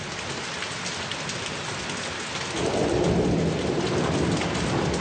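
Steady heavy rain falling on tree leaves, with a roll of thunder rumbling in about halfway through and making it louder.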